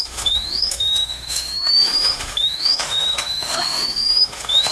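Portable multi-gas detector alarming, a short rising chirp and then a longer, slowly rising beep repeating about every two seconds: it is warning of carbon monoxide and low oxygen measured inside the sealed package. Snips and crinkles of scissors cutting through a foil pouch sound under it.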